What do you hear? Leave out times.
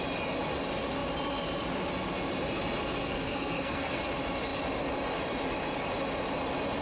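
Freight train of covered hopper cars rolling past close by: a steady, continuous noise of steel wheels on the rails, with several high ringing tones held over it.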